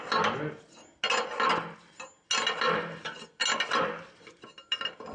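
Rhythmic metal clanking and rattling, five or six strokes about a second apart, as a long steel bar is worked against a steel tractor-splitting stand.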